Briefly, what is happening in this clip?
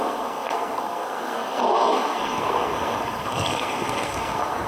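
Southern resident killer whales (orcas) surfacing and blowing.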